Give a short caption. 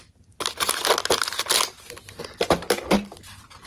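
Hard plastic toy packaging being handled: scattered clicks and knocks as the case is turned and opened.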